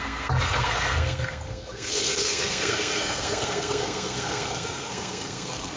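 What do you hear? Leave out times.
Kitchen tap running into a sink in three long stretches while dishes are washed and a plastic jug is filled and rinsed. Several sharp knocks of dishware between the runs.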